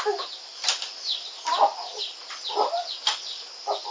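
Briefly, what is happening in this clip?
Chickens clucking on and off in short, separate calls.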